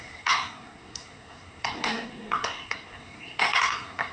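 Hard plastic toys clicking and clacking on a tile floor: a handful of separate sharp knocks, the loudest about half a second in and a cluster near the end.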